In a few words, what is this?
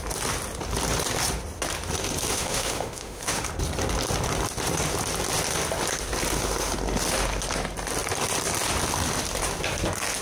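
plastic packet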